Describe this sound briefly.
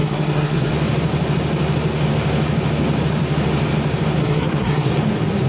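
Deutz diesel engine of a 150 kVA silent-canopy generator set running steadily at 1500 rpm with no load during its automatic cool-down.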